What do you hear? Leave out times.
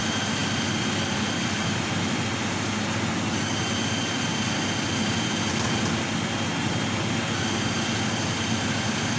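Bao Yuan Tong CNC laser cutting machine running while cutting an acrylic sheet: a steady noise of air and extraction under a high whine that cuts out and back in several times.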